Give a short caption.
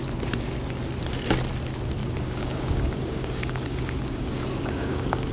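Baitcasting reel being cranked during a lure retrieve.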